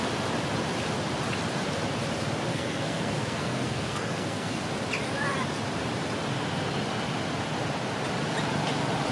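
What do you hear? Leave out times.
Steady, even rushing hiss of outdoor noise.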